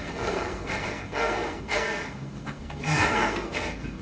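A man breathing hard in several forceful, gasping breaths as he strains through a high-intensity set on a weight machine, the loudest breath a little after three seconds in.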